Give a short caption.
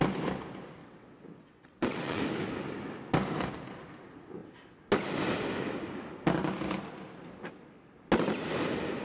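Dominator Pure Pyro 9-shot firework cake firing in sequence.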